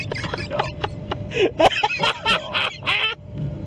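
People laughing hard in irregular bursts inside a moving vehicle's cab, with a low steady rumble of the vehicle underneath.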